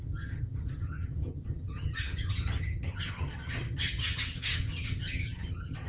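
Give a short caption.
Chickens scratching and pecking in wood shavings.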